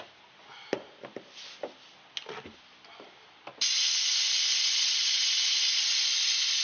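A few light knocks and clunks as the power steering cooler is handled, then about four seconds in a loud, steady hiss of compressed air from a blow nozzle pushed into the cooler's fitting, blowing the leftover power steering fluid out of the cooler.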